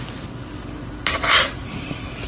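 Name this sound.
HDMI plug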